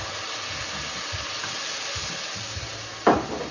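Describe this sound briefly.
Red wine poured into a hot enameled Dutch oven, hissing and sizzling hard as it hits the hot oil and browned bits on the bottom: the deglazing sizzle.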